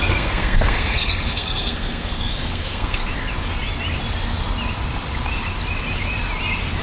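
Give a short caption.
Songbirds singing outdoors.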